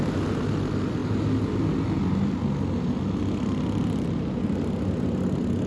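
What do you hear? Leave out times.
A pack of Clone-class racing karts, each with a small single-cylinder four-stroke clone engine, running flat out on a dirt oval.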